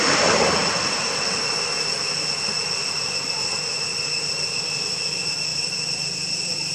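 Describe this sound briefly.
Steady high drone of insects.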